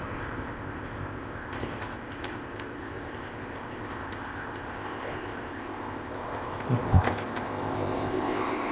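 Vending machine working through a purchase: a steady mechanical hum with a knock about one and a half seconds in, a couple of heavier thuds about six and a half seconds in as the item is moved and dropped, and a click near the end.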